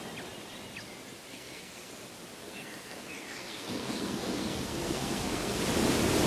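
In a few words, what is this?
water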